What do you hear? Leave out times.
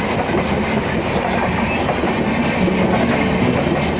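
Diesel locomotive and a long rake of passenger coaches passing at speed.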